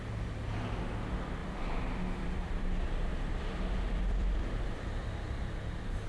cologne, nord, neusserstrasse, hinterhofgebäude, treppenhaus
Grosses Treppenhaus in hohem Industriehinterhofgebäude, diverse Schritte
soundmap nrw: social ambiences, topographic field recordings